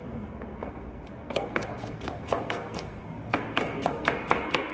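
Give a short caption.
Chef's knife chopping carrot into thin julienne strips on a plastic cutting board.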